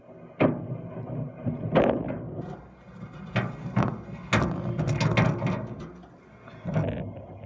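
A string of irregular knocks and thuds, about seven sharp ones, with rubbing and rumbling between them.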